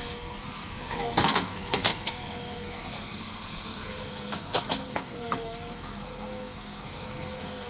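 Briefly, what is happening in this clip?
JCB 3DX backhoe loader working its digging arm: a steady engine and hydraulic whine whose pitch dips and wavers as the arm moves.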